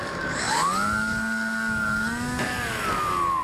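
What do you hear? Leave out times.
Electric motor and propeller of a Quanum Observer FPV plane, heard from its onboard camera, whining and repeatedly rising and falling in pitch with the throttle as it lands and runs along the grass.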